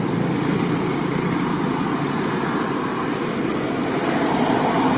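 Steady outdoor background rumble and hiss, even throughout, with no distinct animal calls or knocks standing out.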